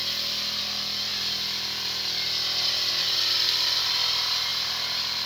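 Small engine of a powered crop sprayer running steadily at an even speed, with a hiss over it.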